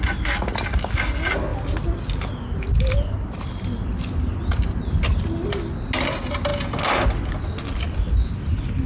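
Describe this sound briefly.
A hammer taps a steel screwdriver used as a chisel, chipping along the joints of old stone paving slabs.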